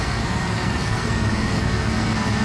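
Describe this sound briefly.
UES K-G-6 self-propelled forage harvester and MTZ 1221 tractor working together, the harvester's engine and chopper running steadily while it picks up and chops grass for haylage and blows it into the towed trailer. A continuous heavy drone with a steady low hum, swelling and easing slightly.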